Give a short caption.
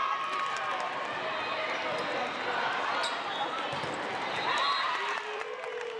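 Volleyballs being hit and bouncing on a hard court again and again, over a steady din of crowd voices and players' calls, echoing in a large hall.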